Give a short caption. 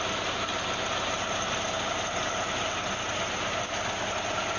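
Mini combine harvester's engine running steadily as the machine cuts and threshes wheat: a continuous, even machine drone.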